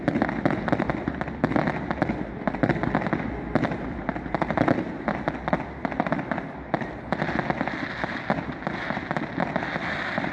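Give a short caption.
Aerial fireworks bursting in quick succession: a dense, unbroken run of bangs and crackles.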